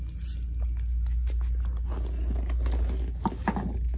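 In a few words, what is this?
room tone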